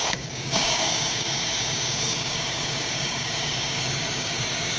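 Steady rush of air around the cockpit of a Duo Discus glider in engineless flight, with the air brakes out. The rush dips briefly about half a second in.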